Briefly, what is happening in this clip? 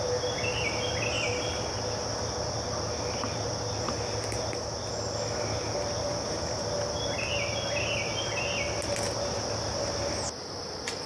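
Woodland insects droning steadily at a high pitch, with a few short chirps and faint clicks over it.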